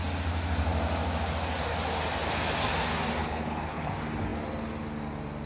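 Cessna 172 Skyhawk's single piston engine and propeller droning steadily overhead, slowly fading.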